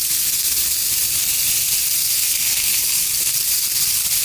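Hamburger patties sizzling steadily on a griddle over a wood fire.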